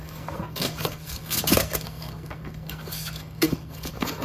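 F1 mini goldendoodle puppies scrambling over each other on a blanket in a plastic wading pool: scattered rustling, scratching and light knocks at irregular moments, with a few sharper knocks near the end, over a faint steady hum.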